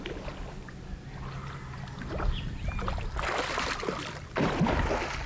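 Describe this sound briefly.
River water sloshing and splashing close to the microphone over a low steady rumble.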